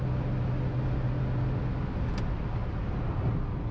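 Ford Ka's 1.0 three-cylinder engine running at high revs in fourth gear at highway speed, heard inside the cabin with road and wind noise. Its steady low engine note is strongest for the first couple of seconds and eases a little after. A single short click comes about two seconds in.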